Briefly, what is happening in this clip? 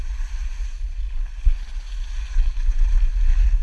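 Wind rumbling steadily on the microphone of a camera worn while skiing, over the hiss of skis sliding and scraping on packed snow.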